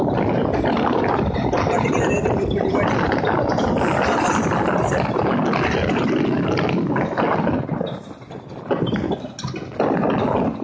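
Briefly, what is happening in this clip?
Tesmec TRS1675 trencher cutting through rock, its digging chain grinding in a loud, dense noise over the diesel engine working under load.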